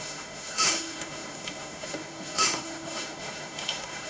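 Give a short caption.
Stainless steel mixing bowl clanking as metal knocks against it while hot milk is whisked in.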